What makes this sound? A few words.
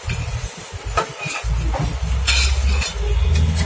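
spoon and pot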